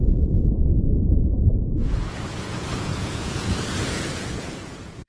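Loud, muffled rumble of water heard from a camera held underwater. About one and a half seconds in, the camera comes out of the water and the sound opens suddenly into a hiss of surf and wind on the microphone, which fades gradually. It cuts off abruptly near the end.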